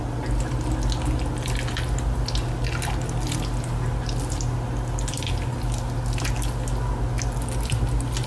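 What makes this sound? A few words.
frying pan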